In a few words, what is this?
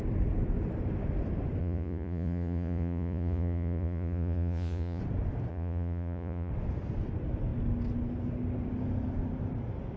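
engine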